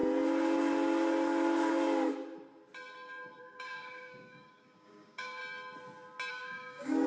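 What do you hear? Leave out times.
Steam whistle of a 2-8-0 Consolidation steam locomotive blowing the grade-crossing signal: long, long, short, long, each blast sounding several notes at once. Between and after the blasts the train runs past with a quieter repeated chuffing and clatter.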